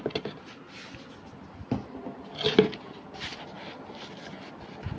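Handling noises: a few short clicks and knocks with light rubbing as hands move small computer parts, including a desktop RAM stick, about on a table. The loudest knock comes a little before halfway through.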